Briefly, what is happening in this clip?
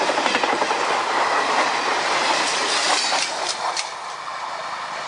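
WAP4 electric locomotive with a 14-coach passenger train passing at about 106 km/h. A steady high whine comes in on the approach and drops in pitch as the locomotive passes.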